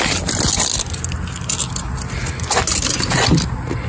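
Handling sounds: scattered clicks and rustles as a steel tape measure is drawn out and laid across the end of a 3-inch PVC pipe. They come in two clusters, one at the start and one about three seconds in.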